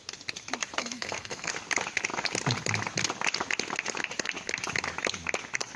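A small group of people applauding by hand. The claps build up after about a second and stop near the end.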